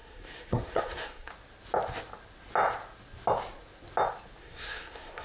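Chef's knife chopping a block of Comté cheese into small cubes on a wooden cutting board: about six sharp knocks of the blade on the board, at an uneven pace of roughly one a second.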